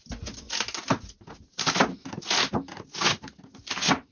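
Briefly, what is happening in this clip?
Screwdriver prying a thin metal sheet off a refrigerator panel where it is stuck down with foam: irregular bursts of scraping, crinkling metal and foam tearing away, with short pauses between efforts.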